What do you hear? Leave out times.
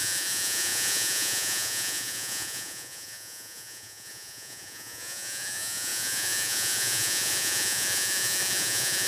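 Motorcycle engine running on the road under heavy wind rush over the bike-mounted microphone; the engine pitch climbs again and again as it accelerates through the gears.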